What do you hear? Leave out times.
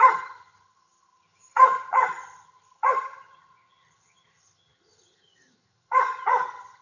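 Young cur dog tree-barking at a squirrel he has spotted in the trees: sharp single barks and quick runs of two or three.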